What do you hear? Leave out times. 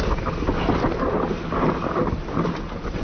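Nukeproof Mega enduro mountain bike descending a rough dirt trail: tyre roar and the clatter of the bike over the ground, with wind buffeting the microphone.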